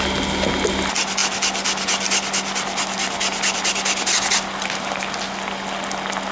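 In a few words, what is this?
grater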